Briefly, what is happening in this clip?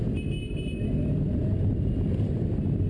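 Motorcycle engines running in a slow-moving parade column, heard through a helmet-mounted camera.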